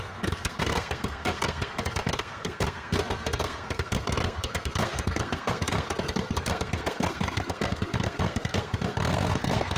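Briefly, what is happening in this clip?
Eedu vedi fireworks barrage.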